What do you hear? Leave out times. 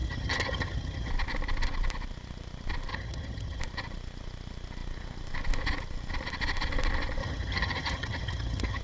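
Wind rushing over the microphone of a camera riding on a moving bicycle, with road rumble and frequent short knocks and rattles as the bike goes over bumps.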